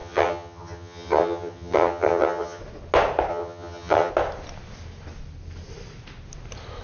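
A series of light, sharp taps at uneven intervals, about eight in the first four and a half seconds, dying away to faint room tone after that.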